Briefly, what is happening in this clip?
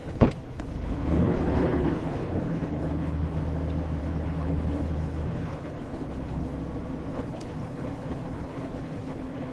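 Pickup truck engine heard from inside the cab as the truck backs up in reverse.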